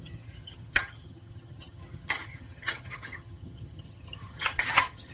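Light clicks and taps from a replica AirPods Pro's plastic charging case and its box being handled, with a few scattered knocks and several close together about four and a half seconds in.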